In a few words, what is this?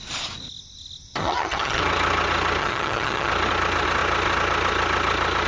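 toy motor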